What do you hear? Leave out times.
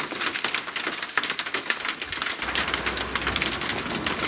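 Large raindrops falling in a heavy thunderstorm shower.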